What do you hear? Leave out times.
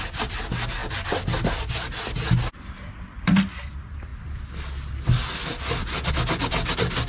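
Shop rag rubbing back and forth on a car's bare steel floor pan, wiping on a rust remover that takes the surface rust right off.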